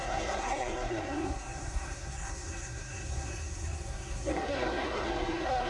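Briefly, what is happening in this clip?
The air horn of a BNSF ES44C4 locomotive sounds the grade-crossing signal, long, long, short, long, as the train approaches.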